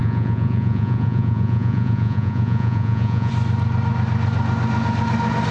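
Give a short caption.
BNSF GE ES44AC diesel locomotives at the head of a double-stack intermodal train, their engine drone growing steadily louder as they approach. Late on, the drone drops in pitch as the locomotives go by, and the rumble and clatter of the stack cars' wheels on the rails takes over, with a thin steady whine above it.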